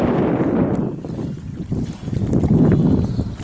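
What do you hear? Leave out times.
Loud wind buffeting the camera microphone, gusting irregularly.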